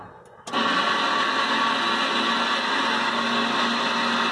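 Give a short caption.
Electric motor of a homemade remote-controlled solar tracker running as it turns the panel array.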